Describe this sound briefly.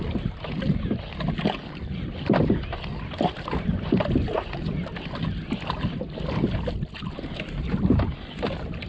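Water slapping and sloshing against the hull of a small outrigger canoe, with wind buffeting the microphone and irregular knocks and bumps throughout.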